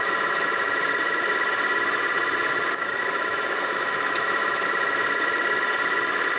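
Film projector running: a steady, rapid mechanical flutter over a constant high-pitched hum.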